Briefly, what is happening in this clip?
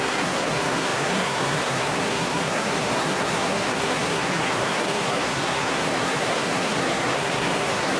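Waterfall cascading over rock ledges: a steady rush of falling water.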